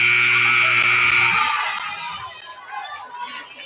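Gym scoreboard horn giving a steady buzz at the end of the fourth quarter. It cuts off about one and a half seconds in, leaving crowd voices and chatter.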